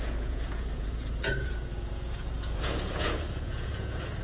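Road traffic at a railway level crossing: a truck's engine running as it pulls away, with one sharp metallic clank and a short ringing tail about one and a half seconds in. Motorcycle engines come closer near the end.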